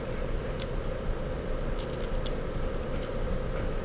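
Steady low room hum with a faint steady tone, over which scissors make a few faint clicks while cutting a strip of black tape lengthwise in half.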